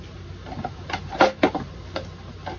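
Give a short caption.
Irregular clicks, taps and knocks of a plastic toy garbage truck being handled, its parts being moved and set down.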